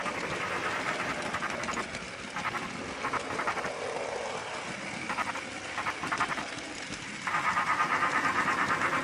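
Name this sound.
model train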